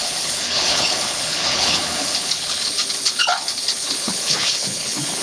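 1947 GMC half-ton pickup's engine running just after being started, heard from inside the cab as a steady hissing noise with a low rumble, and a few light clicks in the second half.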